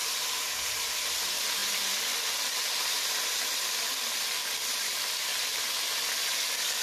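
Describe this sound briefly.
Seasoned pork joint browning in a hot pot, sizzling steadily.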